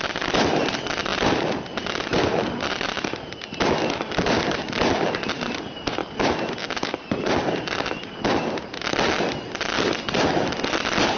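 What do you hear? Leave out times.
A 32-shot consumer firework cake, the “Dead Man's Chest” (Сундук Мертвеца), firing its shots in quick succession. Launches and bursts follow one another with barely a pause.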